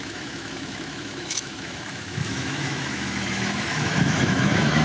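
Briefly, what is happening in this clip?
Safari vehicle's engine running at idle.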